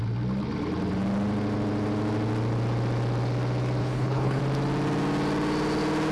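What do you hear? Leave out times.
Whipple-supercharged Ford GT's 5.4-litre V8 being revved, heard close to its exhaust tips: several quick throttle blips rising and falling.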